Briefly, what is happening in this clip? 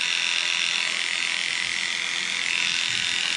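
Heiniger cordless dog clipper running steadily as it trims the fur on a dog's paw pads.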